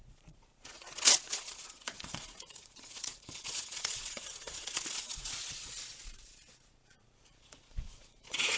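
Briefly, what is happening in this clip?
Plastic shrink-wrap crinkling and tearing as it is stripped off a cardboard box of trading cards, with irregular crackles and a few sharper snaps along the way.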